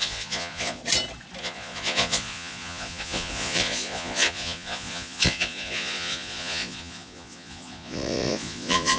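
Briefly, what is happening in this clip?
Metal clinks and clicks as an Iwatani camping gas burner, its gas canister and folding aluminium windscreen are handled and fitted together.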